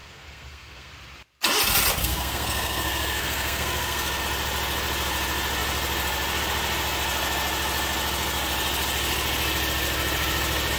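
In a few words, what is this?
mower engine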